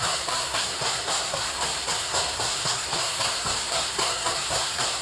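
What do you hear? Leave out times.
Nickel Plate Road 765, a 2-8-4 Berkshire steam locomotive, approaching at speed with fast, rhythmic exhaust beats that grow louder as it nears.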